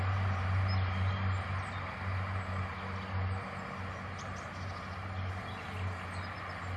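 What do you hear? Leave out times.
Diesel train engine running with a steady low hum that slowly fades away, with faint bird chirps.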